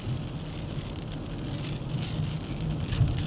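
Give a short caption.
Car driving on the road, heard from the cabin: a low tyre and road rumble that swells and fades.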